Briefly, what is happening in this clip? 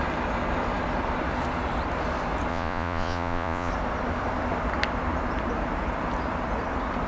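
Steady distant rumble of a train receding down the line, slowly fading, with a few faint bird chirps over it.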